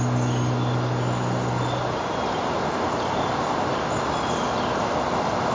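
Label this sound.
outdoor ambience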